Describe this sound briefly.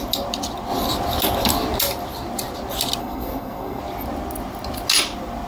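Irregular small sharp clicks and taps of a screwdriver and fingers handling the metal chassis of a CD player's laser mechanism.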